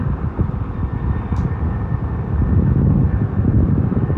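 Turbine helicopter flying past low after takeoff: dense, fluttering rotor chop with a steady high whine above it, swelling slightly near the end.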